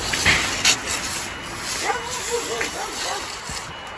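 Shovel blade scraping and knocking into sand, twice near the start. About halfway through comes a high, whimpering voice in several short rising-and-falling notes.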